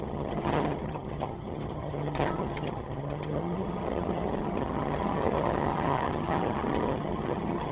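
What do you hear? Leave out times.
Comp safari car's engine heard from inside the cab, revving up and falling back again and again as it is driven hard over rough quarry tracks, with many sharp knocks and clatter from bumps and stones striking the body.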